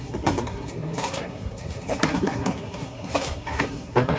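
Bowling ball rolling down a wooden lane and striking the pins, which clatter and scatter into the pit about three and a half seconds in. Under it, the automatic pinsetter's machinery runs with a low rumble and scattered knocks.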